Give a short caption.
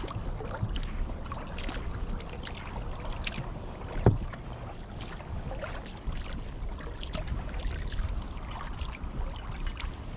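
Sea kayak paddle strokes on calm water: irregular drips, trickles and small splashes from the paddle blades dipping in and lifting out.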